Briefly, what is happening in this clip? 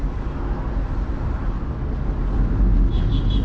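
Car driving along a city street: steady engine and road rumble heard through a dashcam inside the car, with a few faint, brief sounds of passing traffic.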